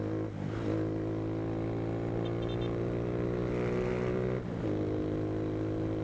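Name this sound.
motorcycle engine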